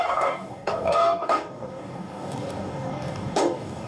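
Stainless-steel saucepans and a conical metal strainer clanking against each other, ringing: a sharp knock at the start, another about a second in, and a softer one near the end. Between the knocks there is a steady low hiss.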